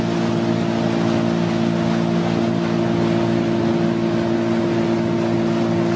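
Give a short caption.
Motorboat engine running at a steady, unchanging speed, with a continuous rush of water and air as the boat cruises.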